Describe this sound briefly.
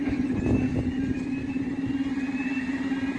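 ER9Tm electric multiple unit pulling away from the platform.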